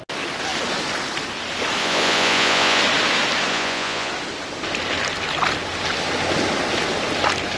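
Small waves washing onto a sandy beach, with wind on the microphone. The wash swells about two to three seconds in, and short splashes come through in the second half.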